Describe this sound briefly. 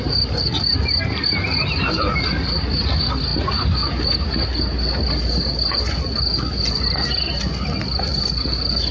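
Insects chirping steadily in a high, fast-pulsing trill, over a constant low rumble.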